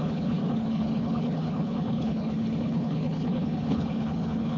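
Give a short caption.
Engine idling steadily and evenly.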